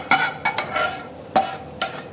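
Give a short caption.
Metal spatula scraping and knocking against the inside of a pressure cooker in about a dozen irregular strokes with a metallic ring, as fried rice and vegetables are scraped out into a steel bowl.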